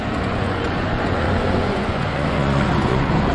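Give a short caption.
City street traffic heard from a moving bicycle, a steady low rumble of road noise.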